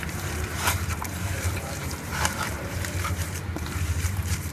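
A hand kneading and mixing coarsely ground moong dal paste with spices in a plate: faint soft squelches and scrapes, heard over a steady low hum.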